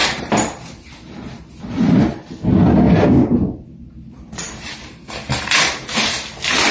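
Handling noises from a leather crossbody bag and the tissue paper wrapped around its strap: irregular rustles and bumps, the loudest about two and a half seconds in.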